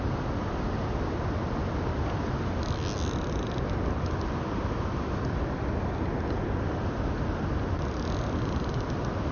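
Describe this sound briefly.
Shallow river rapids rushing steadily over rocks. Three brief high rasps cut through the water sound.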